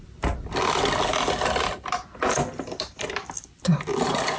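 Paper and foam board being handled and pressed together by hand while a shaker card is assembled: soft rustling with a couple of light taps or clicks.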